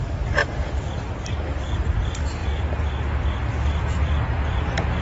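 A small animal's short high chirp, repeated evenly about two and a half times a second, over a low rumble with a few sharp clicks.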